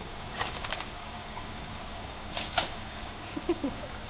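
Dogs crowding a metal bowl and eating cut apple and pear pieces: scattered clicks and knocks of teeth, claws and the bowl over a steady low hum, with a couple of short squeaks a little before the end.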